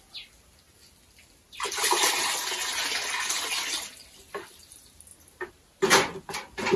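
Water poured from a small well bucket into a plastic bucket, a splashing gush lasting about two seconds. After it come a few sharp knocks and clatters as the bucket and rope are handled at the well's concrete rim.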